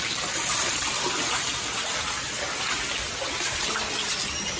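Steady trickling, running water, with a few faint ticks.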